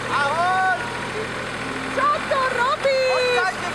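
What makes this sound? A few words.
front loader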